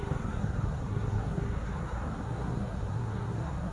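TVS NTorq 125 scooter's single-cylinder four-stroke engine running at low revs as it crawls through traffic, a steady low rumble.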